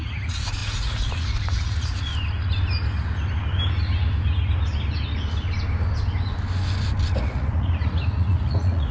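Small birds chirping and singing in short, scattered calls over a steady low rumble.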